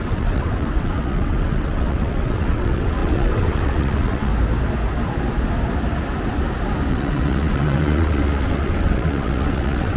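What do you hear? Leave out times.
Road traffic on a busy street.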